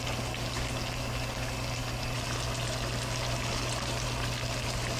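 Tomato sauce with peppers and onions bubbling at a boil in a skillet on high heat, with scattered small pops and light ticks, over a steady low hum.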